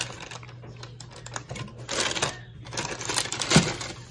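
Clear plastic packaging bags rustling and crinkling as they are handled and lifted out of a cardboard box, in irregular bursts with a sharp tick near the end.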